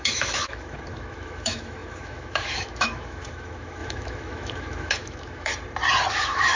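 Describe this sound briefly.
A metal spoon stirring thick, creamy chicken-and-vegetable filling in an enameled cast-iron Dutch oven: wet scraping swishes in three spells, with sharp clicks and knocks of the spoon against the pot's sides and bottom.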